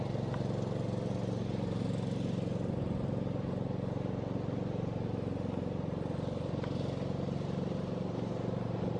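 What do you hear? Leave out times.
A steady engine running off-screen.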